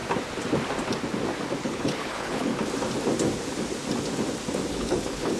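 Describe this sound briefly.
Heavy rain falling steadily with rolls of thunder.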